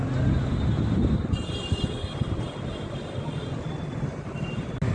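Busy street background noise: a steady low engine hum from nearby vehicles mixed with general bustle.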